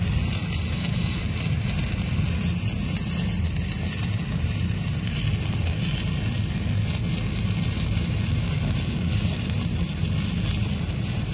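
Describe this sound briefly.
Stick-welding arc crackling and sizzling steadily as a 7018 electrode burns.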